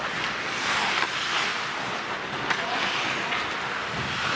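Ice hockey game sound in a rink: a steady hiss of skates on the ice and crowd noise, with scattered sharp clacks of sticks and puck.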